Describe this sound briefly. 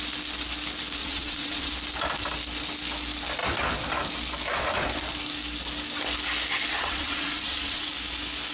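Fish fillets sizzling in butter in a frying pan, with a few spatula scrapes and clicks as they are turned and lifted out.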